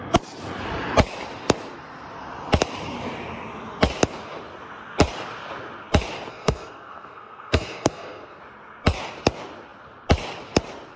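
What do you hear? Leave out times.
Consumer firework cake firing its aerial shots.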